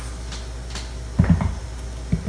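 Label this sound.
breathing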